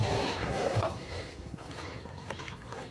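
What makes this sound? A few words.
brush scrubbing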